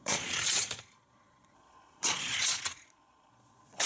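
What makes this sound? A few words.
toy launcher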